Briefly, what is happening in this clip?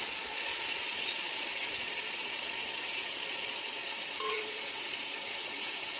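Fried onions, ginger-garlic paste and water bubbling and sizzling in oil in a cooking pot while being stirred.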